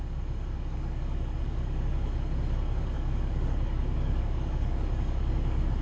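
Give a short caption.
Semi truck's diesel engine idling steadily, heard from inside the cab.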